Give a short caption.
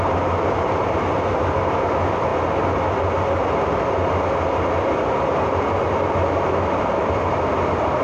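Steady running noise of an MTR M-Train heard inside the passenger car: rumble and hum of the wheels and motors in the tunnel.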